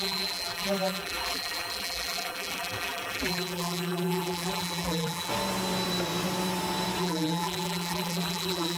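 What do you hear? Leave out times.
Upright vacuum cleaner running on carpet: a steady motor hum with a high whine above it, the pitch dipping briefly now and then.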